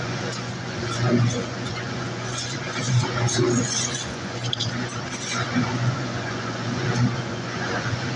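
A steady engine hum, like a motor idling close by. Faint short scratches come through now and then, from a metal scriber being drawn across galvanized steel sheet.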